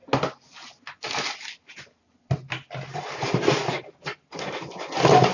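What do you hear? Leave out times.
Cardboard box being handled and opened, with its tape pulled free.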